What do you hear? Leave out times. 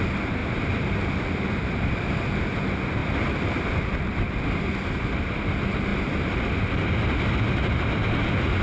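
Motorboat under way on a lake: a steady engine drone mixed with water rushing along the hull, with wind buffeting the microphone.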